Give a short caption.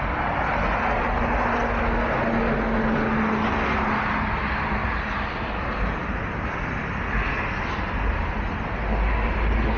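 Road traffic on a city street: cars and buses driving past in a continuous rush, with a steady low engine hum that fades and returns.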